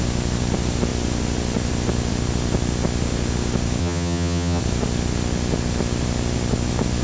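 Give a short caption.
Steady hiss with a low electrical hum and its overtones, the background noise of an old VHS tape transfer with no programme sound, with faint ticks scattered through.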